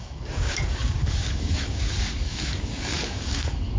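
Minelab AT Max metal detector with a 15-inch Cors coil giving a faint, short high squeak about a second in as the coil passes over a deep target, against low rumble. The high tone comes from a deep nail about ten inches down, a false signal.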